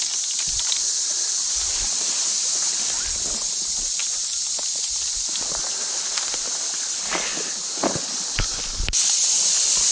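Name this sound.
footsteps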